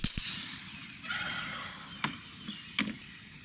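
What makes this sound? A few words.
rifle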